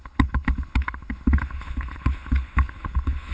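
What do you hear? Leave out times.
Downhill mountain bike descending a dirt trail at speed, heard from a camera on the rider: constant irregular rattling and knocking of the bike over roots and rocks, tyres on dirt, and wind rumbling on the microphone.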